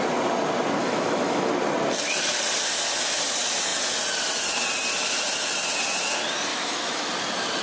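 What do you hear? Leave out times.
Electric forge blower running steadily.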